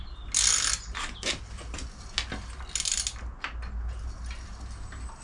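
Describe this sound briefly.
Socket ratchet clicking as the crankshaft of a VW T25's 1.9 water-cooled flat-four is turned over by hand to check it isn't seized.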